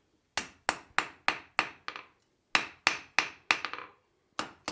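Hand hammer striking a small steel bar on the anvil face, blows about three a second in three short runs with brief pauses between, each blow ringing briefly on the anvil.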